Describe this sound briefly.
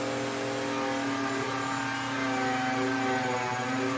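Electric router with a large round-over bit running at full speed, its pitch sagging and wavering while the bit rounds over the edges of a hardwood frame strip.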